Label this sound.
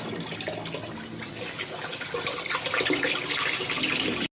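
water pouring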